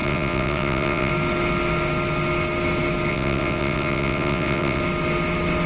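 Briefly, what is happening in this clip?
Cabin noise of an AgustaWestland AW139 twin-turbine helicopter in flight on approach: a loud, steady rumble of rotor and engines with several constant whining tones over it.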